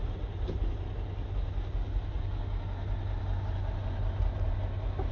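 Peterbilt 567 dump truck's diesel engine idling, a steady low rumble heard from inside the cab.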